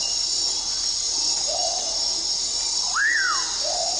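Night-time forest ambience: a steady high insect chorus, with a few short animal calls over it, the loudest a single call that rises and falls in pitch a little after three seconds in.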